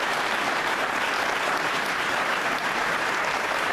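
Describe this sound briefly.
Audience applauding steadily, a dense even clatter of many hands that starts at once and holds without letting up.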